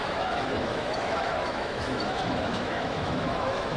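Stadium crowd chatter, a steady mix of many distant voices, with a few light thuds.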